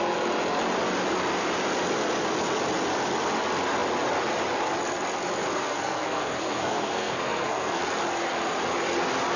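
A pack of Thunder Stock race cars running at speed on a dirt oval, many engines blending into one loud, steady sound, their pitch drifting up and down as the cars go through the turns.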